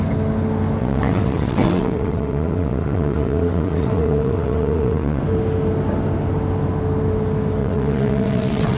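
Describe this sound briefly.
Amphibious excavator's engine running steadily with a constant whine, and a few short knocks.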